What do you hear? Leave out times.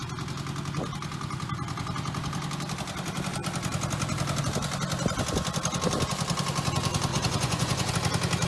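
Small compact tractor engine running steadily as it tows a harrow across the arena sand, with fine rapid ticking in its note.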